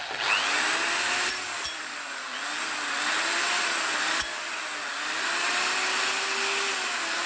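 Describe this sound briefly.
Electric drill spinning a wire cup brush against a motorcycle piston crown, scrubbing off carbon deposits. The motor's pitch repeatedly sags and recovers as the brush is pressed on and eased off.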